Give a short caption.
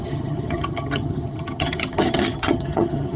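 Glass lab bottle and its blue plastic screw cap being handled and set down on the bench.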